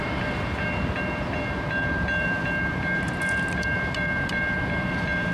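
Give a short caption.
Railroad grade-crossing warning bell ringing steadily.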